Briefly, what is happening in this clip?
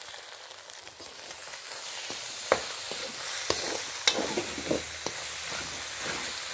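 Shredded cabbage, carrot and egg sizzling in a hot metal wok while a spatula scrapes and knocks against the pan. It starts after a brief silence.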